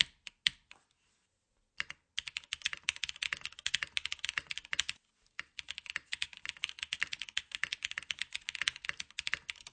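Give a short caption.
Typing on a mechanical keyboard with L&F POM linear switches.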